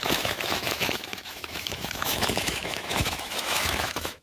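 Packing wrap crumpled and crinkled by hand as an item is unwrapped, a dense crackle of many small clicks that stops abruptly about four seconds in.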